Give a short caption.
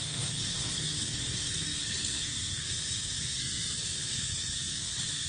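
Steady outdoor insect chorus, a continuous high-pitched buzz that holds unchanged, over a low steady rumble.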